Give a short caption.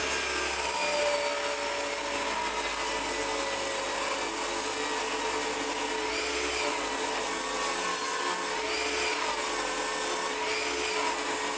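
Table saw ripping softwood 3x2 timber lengthwise to square off its rounded edges: the blade runs steadily under load, its pitch wavering as the wood is fed through.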